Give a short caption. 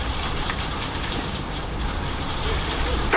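Steady rain with scattered sharp drips and splats from water running off a corrugated roof edge.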